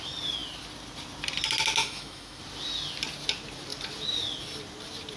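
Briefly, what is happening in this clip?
Sharp metallic clicking from a small hand tool worked on a refrigerator's copper tubing.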